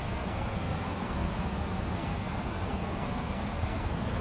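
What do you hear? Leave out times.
Water pouring over a dam's overflowing spillway and crashing into the river below: a loud, steady rushing.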